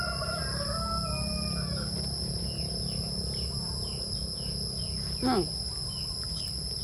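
Steady high-pitched chorus of insects, with a run of short repeated chirps, about two a second, through the second half. A person's voice gives one brief falling "mm" about halfway through.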